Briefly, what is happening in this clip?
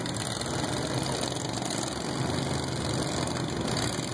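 Several riding lawn mower engines running, the pitch rising and falling now and then as they drive.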